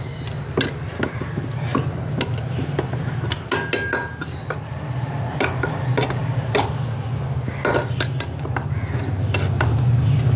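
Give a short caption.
Metal hand tool loosening dry, hardened potting soil in flower pots: irregular scraping with sharp clinks and knocks.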